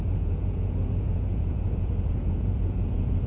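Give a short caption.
Steady low rumble of a large container ship's machinery.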